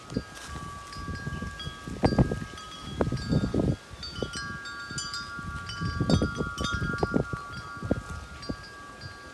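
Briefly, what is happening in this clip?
Wind chimes ringing, several overlapping held tones sounding together.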